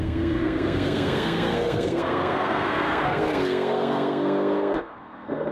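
Audi RS6 Avant's twin-turbo V8, through an Armytrix cat-back exhaust, accelerating hard past: a loud rising engine note that dips and climbs again twice. The sound drops away abruptly about four and a half seconds in and returns briefly near the end.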